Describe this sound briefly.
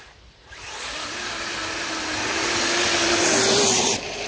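Radio-controlled model snowcat running over snow.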